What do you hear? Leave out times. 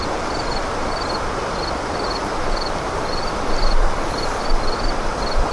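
Outdoor ambience.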